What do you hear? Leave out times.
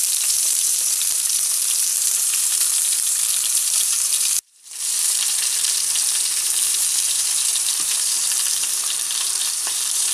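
T-bone steaks sizzling steadily in perforated aluminium grill trays on a grill, with a few faint crackles.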